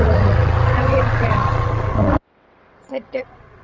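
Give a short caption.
A Mahindra jeep's engine idling steadily, with faint voices over it.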